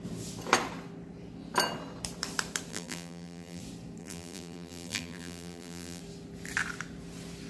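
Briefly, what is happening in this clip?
Eggs being cracked against the rim of a ceramic bowl: sharp taps of shell on china.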